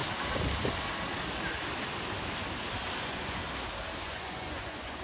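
Ocean waves breaking and washing into foam, a steady rush of surf, with wind buffeting the microphone as a low gusty rumble.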